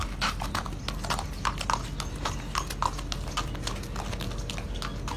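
American Quarter Horse mare walking under a rider, her hooves clip-clopping on concrete in a quick, uneven run of hoof strikes.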